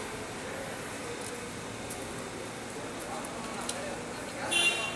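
Steady outdoor background noise with faint, distant voices of onlookers, and a short high-pitched call or toot about five seconds in.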